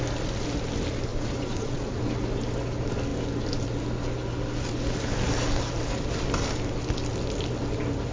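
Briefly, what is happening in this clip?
Creamy fettuccine alfredo sizzling in a hot skillet while it is stirred and tossed with tongs, with soft scrapes and clicks against the pan, over a steady low hum.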